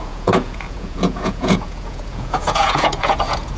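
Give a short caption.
Irregular clicks, knocks and rattles of hands handling plastic trim, a screwdriver and wiring in a car's boot, with a few sharper knocks.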